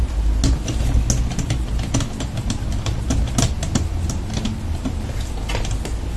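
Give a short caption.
Screwdriver backing out small screws from a laser printer fuser's metal cover.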